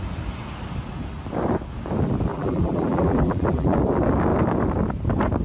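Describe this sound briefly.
Strong storm wind gusting and buffeting the phone's microphone, with breaking surf underneath.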